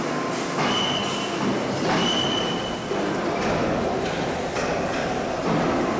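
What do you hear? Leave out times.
Concrete pole spinning machine running: steel pole moulds rolling on steel support wheels. A loud, continuous rumble and rattle.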